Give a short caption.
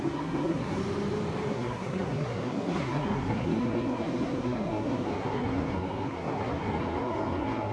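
London Underground 1973 Stock Piccadilly line train pulling out of the platform and accelerating into the tunnel, its traction motors giving a whine that rises in pitch as it picks up speed, over steady wheel and rail noise.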